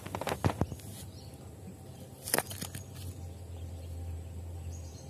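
Stones and gravel being handled: a quick run of small clicks, then one sharp knock about two and a half seconds in, over a low steady rumble.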